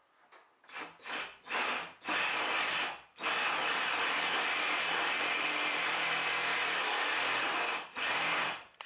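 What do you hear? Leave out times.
Reciprocating saw cutting through the inch-thick boards of a wooden door: three short bursts.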